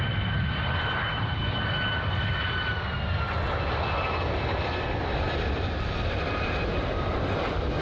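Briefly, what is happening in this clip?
Boeing 757 airliner's Rolls-Royce RB211 turbofan engines on landing approach.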